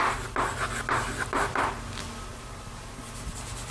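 Chalk writing on a blackboard: a quick run of short taps and scrapes through the first two seconds as a word is chalked, then it goes quieter.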